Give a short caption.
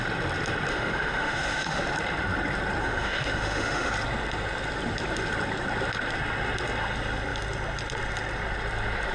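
Scuba divers breathing through their regulators underwater.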